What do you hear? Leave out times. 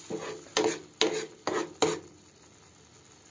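Thick tomato and red chilli chutney paste frying in a steel pan, stirred with a steel spoon.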